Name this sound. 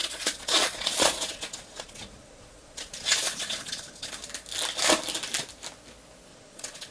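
card pack wrapper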